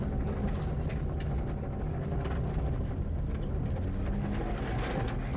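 Mitsubishi Lancer Evolution VI rally car's turbocharged four-cylinder engine running at speed, heard loud from inside the cabin over tyre and road noise, with scattered sharp clicks.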